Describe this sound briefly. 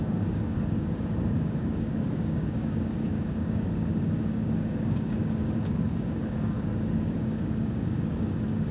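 Steady cabin noise of a jet airliner in flight.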